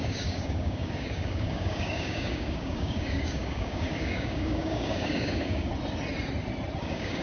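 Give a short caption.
Norfolk Southern intermodal freight train's double-stack well cars rolling past: a steady rumble of steel wheels on rail with clickety-clack over the rail joints and occasional sharp clicks.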